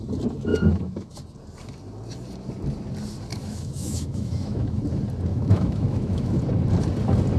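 Four-wheel-drive vehicle wading along a shallow river ford, heard from inside the cabin: the engine running under load and water churning against the wheels and body, building steadily louder, with a few sharp knocks.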